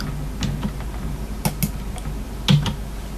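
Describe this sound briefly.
A few faint, scattered clicks of a computer keyboard and mouse.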